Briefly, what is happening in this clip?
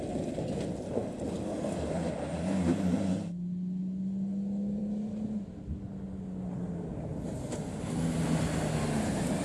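Off-road rally cars racing past one after another on a dirt stage, their engines revving hard with the pitch rising and falling. The sound changes abruptly several times as one car's pass gives way to the next.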